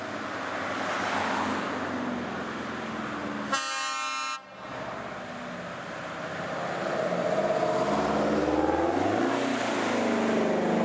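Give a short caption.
Heavy trucks driving past with their diesel engines running and air horns blowing.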